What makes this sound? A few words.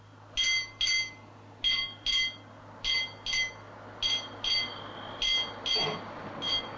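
signal tone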